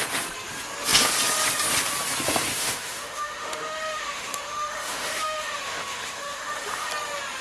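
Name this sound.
dry grass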